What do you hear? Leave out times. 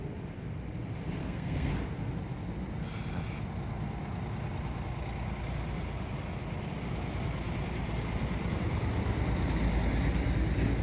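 Wind buffeting the microphone over the steady rumble of road traffic.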